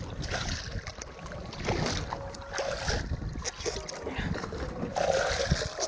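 Water sloshing and slapping against a boat's hull in uneven surges, with wind buffeting the microphone.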